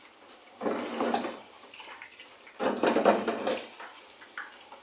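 Chips deep-frying in an electric deep fryer: the oil sizzles and crackles steadily, with two louder bursts of crackling about a second in and about three seconds in.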